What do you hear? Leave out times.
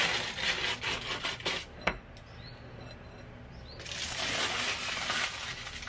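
A few sharp clicks and knocks as an air fryer basket is pulled out and handled.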